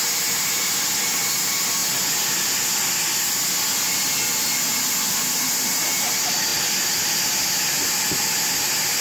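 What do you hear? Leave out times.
Large vertical sawmill bandsaw, driven by an electric motor, running and cutting a thick wooden slab as it is fed through the blade: a steady loud high-pitched hissing rasp without a break.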